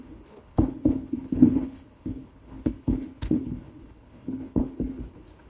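Pen writing on paper: a faint run of short, irregular strokes as words are written out.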